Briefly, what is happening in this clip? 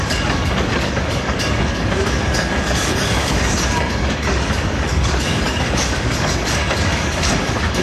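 Freight train of tank cars rolling past close by: a loud, steady rumble and clatter of steel wheels on the rails, without a break.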